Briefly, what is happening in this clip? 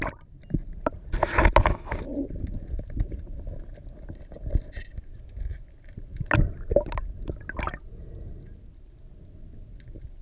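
Sound picked up by an action camera underwater while diving: muffled water rushing and low rumbling from the swimmer's movement.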